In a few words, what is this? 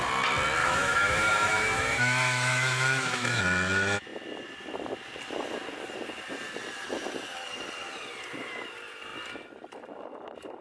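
motorcycle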